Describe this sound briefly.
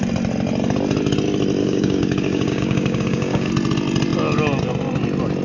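Two-stroke chainsaw running at a steady idle.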